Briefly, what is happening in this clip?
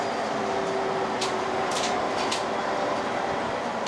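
Van Hool Exqui.City articulated hybrid bus under way, heard from inside the cabin: steady running noise with a hum from the drivetrain, and sharp clicks and rattles from the interior fittings.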